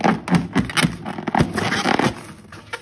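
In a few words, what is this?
slime handling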